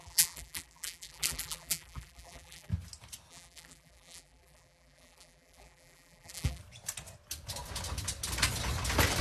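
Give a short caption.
Boston terrier whining and grunting excitedly at a glass door.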